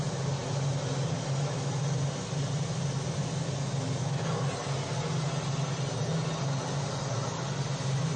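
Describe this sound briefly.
Gas torch flame burning with a steady roaring hiss as it heats a steel suspension beam tube toward red heat, to free the pressed-in collars.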